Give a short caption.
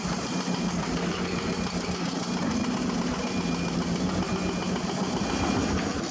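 Diesel engine of a Zoomlion ZE490EK-10 ripper excavator running steadily under load while its ripper shank tears into limestone.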